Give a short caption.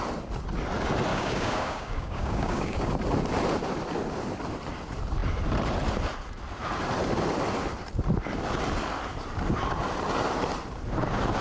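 Skis hissing and scraping through snow in a run of linked turns.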